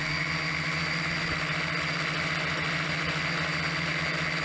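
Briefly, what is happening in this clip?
Small drone's electric motors and propellers, heard from its onboard camera.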